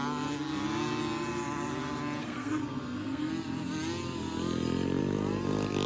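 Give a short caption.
Several two-stroke racing ATV engines revving through their gears at once, their pitch repeatedly rising and falling as the quads race around a dirt track.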